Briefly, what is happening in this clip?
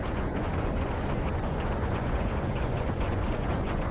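Steady, loud wind rush buffeting the microphone on a moving scooter, with the Honda PCX 125's single-cylinder four-stroke engine running underneath at a steady road speed.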